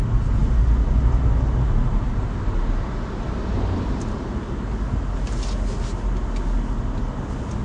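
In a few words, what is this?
car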